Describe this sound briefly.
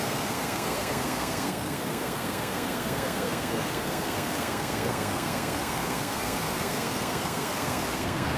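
Steady broad hiss with no distinct events.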